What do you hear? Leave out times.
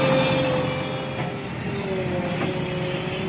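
JCB 3DX backhoe loader's diesel engine running, its pitch rising and dipping repeatedly as the hydraulics load it, with occasional sharp knocks from the bucket working.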